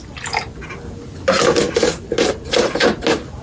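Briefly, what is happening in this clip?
Evapo-Rust rust remover being poured from a plastic jug into a plastic tray.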